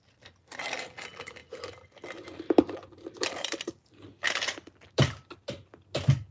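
A person crunching ice cubes between their teeth, a run of irregular, crisp crunches.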